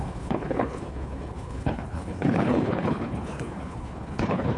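Aerial fireworks shells bursting over open water in a series of booms, the loudest about two and a half seconds in and another near the end, each trailing off in a rumble.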